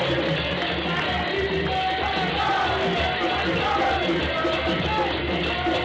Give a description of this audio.
The high point of the Sunday programme at the Hare Krishna Pretoria temple in South Africa.